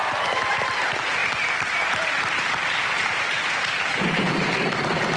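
Studio audience applauding steadily while a called letter is revealed on the game-show puzzle board.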